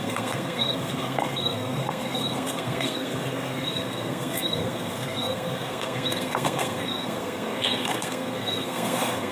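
Cardboard packaging being handled: the white cardboard accessory insert of an iPhone box lifted and turned in the hands, giving a few sharp little clicks and a short rustle near the end over a steady faint hiss.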